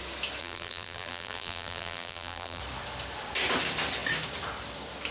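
Wontons deep-frying in hot oil in a wok: a steady sizzle with small crackles as they are stirred. About three seconds in, a sudden loud scrape and knock as the ladle scoops them out of the wok.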